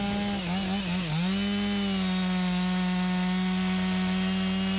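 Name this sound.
chainsaw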